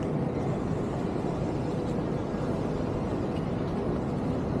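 Steady street ambience: a continuous low rumble of city traffic.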